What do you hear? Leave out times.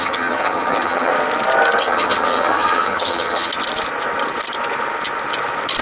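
Small engine parts being handled and fitted back onto a lawn mower.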